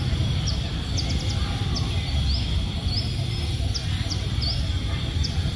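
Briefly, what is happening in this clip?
Outdoor ambience: a steady low rumble with many short, high, rising chirps scattered irregularly through it, and a faint steady high tone.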